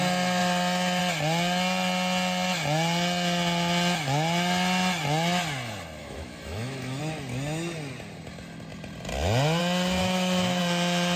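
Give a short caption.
Stihl MS 881 two-stroke chainsaw cutting through a log at full throttle.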